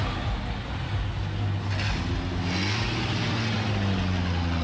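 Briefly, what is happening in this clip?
Several short clips of performance car engines revving and accelerating, their pitch sweeping up and down, each clip cut off abruptly. In one a red Ferrari 458 Italia, a mid-engined V8, accelerates away with a steadily rising engine note.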